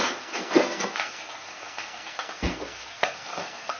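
Kitchen clatter of cookware and utensils: a few light clinks and knocks in the first second, a dull thump about two and a half seconds in, and one more click soon after.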